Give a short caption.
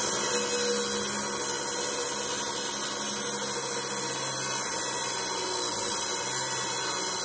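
Bench grinder's abrasive disc grinding steel as a wheel hub is pressed against it to cut away the old bearing race: a loud, steady grinding hiss.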